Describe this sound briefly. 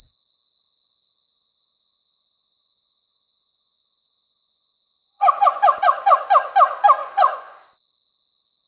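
Bird calls over a steady high-pitched insect drone.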